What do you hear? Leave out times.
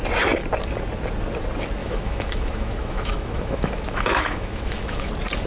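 Close-miked eating sounds of a person biting and chewing braised spicy pork elbow: many short wet smacks and clicks, with a few louder bites scattered through.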